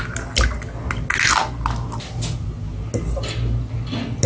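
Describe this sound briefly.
A fork beating a raw egg in a small glass bowl.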